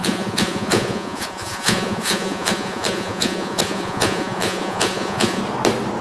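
Small claw hammer tapping in a staple to fasten braided chicken wire: a quick, even run of light strikes, about two or three a second, with a short break about one and a half seconds in.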